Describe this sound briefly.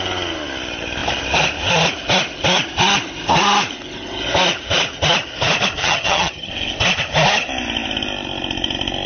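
Stihl two-stroke chainsaw cutting through a fallen log.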